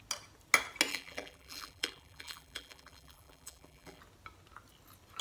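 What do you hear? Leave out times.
Fork and spoon clinking and scraping on a plate of fish and rice: a scatter of short clinks.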